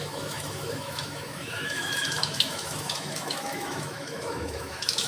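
Potato-stuffed bread balls deep-frying in hot oil: a steady sizzle with fine crackling as more balls are lowered in. The oil is not popping or spattering, because the soaked bread was squeezed dry.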